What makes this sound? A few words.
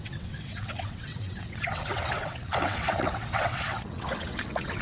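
water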